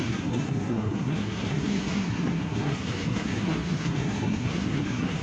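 Rain pouring down, a steady dense hiss with no breaks.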